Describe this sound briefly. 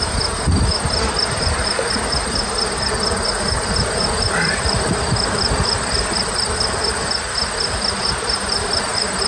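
Honey bees buzzing steadily around an open hive while a frame is lifted out.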